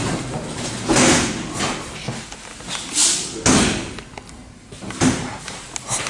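Several dull knocks and thuds inside an empty electric train carriage, irregularly spaced a second or two apart. The loudest come at the start, about a second in, and just under three and a half seconds in.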